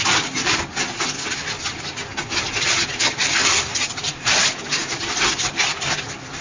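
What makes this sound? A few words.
plastic packet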